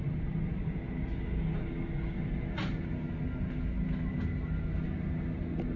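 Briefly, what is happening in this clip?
Bell helicopter lifting off and climbing away.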